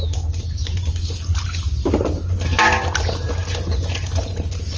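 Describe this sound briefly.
Shallow muddy water splashing and sloshing in quick irregular patters as hands grope through it for fish.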